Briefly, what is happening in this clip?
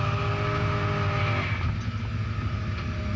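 BMW M60B40 4.0-litre V8 in an E30 Touring running hard under load through a homemade stainless-steel exhaust, heard from inside the stripped cabin.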